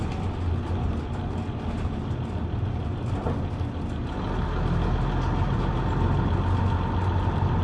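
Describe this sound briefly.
Leyland Atlantean double-decker's rear-mounted Leyland O.680 diesel engine heard from the back seat, pulling the bus with a steady hum and whine.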